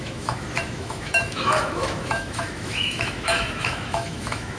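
Steel spoon stirring a dry semolina mix in a glass bowl, clinking lightly against the glass several times with short bright rings between soft scraping.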